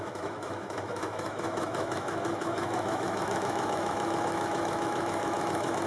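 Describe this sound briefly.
Domestic electric sewing machine stitching a dart: a few short starts.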